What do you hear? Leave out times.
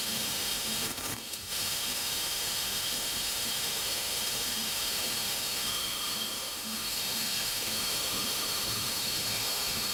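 End mill in a CNC vertical milling machine cutting an aluminum plate.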